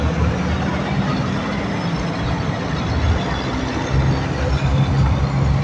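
Loaded dump truck's diesel engine running steadily as the truck drives through a turn and pulls away, a low engine drone over tyre and road noise.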